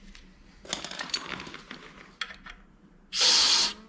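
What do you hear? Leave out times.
Compressed air hissing in two bursts.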